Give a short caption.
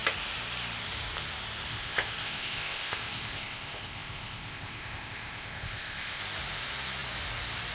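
Smash burger patties, onions and buttered shaved ham sizzling steadily on a hot flat-top griddle.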